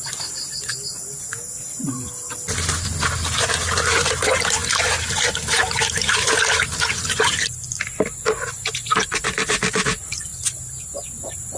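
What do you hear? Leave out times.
Chickens clucking, with a rooster crowing, over a steady high-pitched drone of crickets.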